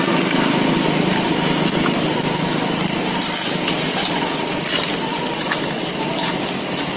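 Scattered crackles and clicks of dry leaf litter and jackfruit being handled as long-tailed macaques feed, over a steady low background hum.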